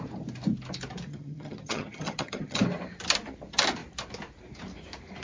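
Close-up rustling with irregular clicks and knocks, as of gear being handled.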